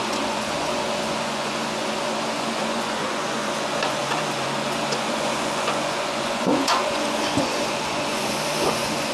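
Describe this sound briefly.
Steady machine hum, of the kind a shop fan or air conditioner makes, with a handful of light clicks and knocks from parts and tools being handled.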